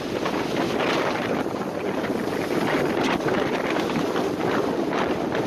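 Strong wind buffeting the microphone, gusting unevenly, over rough sea surging and splashing against a concrete seawall.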